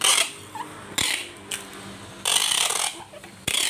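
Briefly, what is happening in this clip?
A cardboard box being taped shut: packing tape pulled off a handheld dispenser in repeated short rips, irregularly spaced, with knocks and rubs of cardboard and tools on a wooden table between them.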